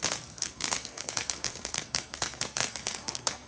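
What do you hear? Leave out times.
Consumer fireworks crackling.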